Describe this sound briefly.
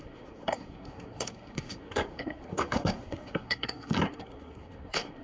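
Hammer and chisel striking the old ball bearing on a Chrysler 8 3/4 drive axle shaft to break it apart: irregular sharp metallic clinks and taps, some in quick clusters of several strikes.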